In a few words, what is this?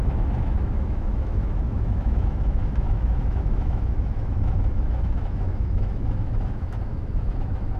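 airplane engine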